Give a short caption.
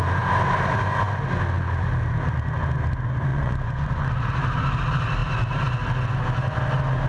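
Short-track race truck's engine heard from inside the cab, running hard at racing speed.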